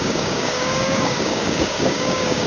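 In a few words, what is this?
chainsaw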